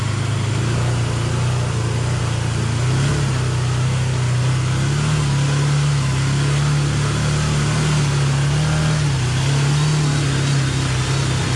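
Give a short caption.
Can-Am Commander side-by-side's engine running steadily under load, its pitch wavering gently as the machine pushes through deep muddy water.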